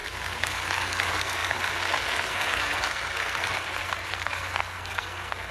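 A large audience applauding, a dense steady clapping that eases off slightly toward the end.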